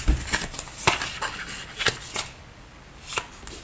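A few faint, short taps and rustles of oracle cards being handled: a card is drawn from the deck and laid down on the spread.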